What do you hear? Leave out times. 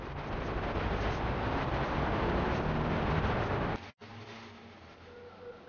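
City street traffic noise, loud and low-pitched with a wavering engine drone.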